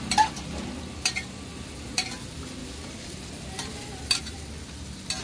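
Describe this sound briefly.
Dosa batter sizzling on a hot griddle, with frequent sharp, irregular clicks and scrapes of a metal spatula on the griddle.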